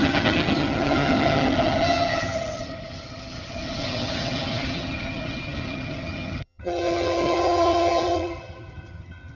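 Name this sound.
train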